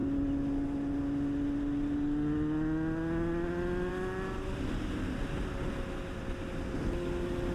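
Motorcycle engine under way, its pitch rising steadily for about five seconds as the bike accelerates, then holding steady, over a constant rush of wind and road noise.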